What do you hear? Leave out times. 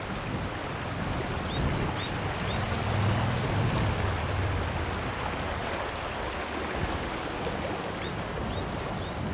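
Shallow stream babbling over rocks in a steady rush of water, with wind buffeting the microphone in uneven low rumbles.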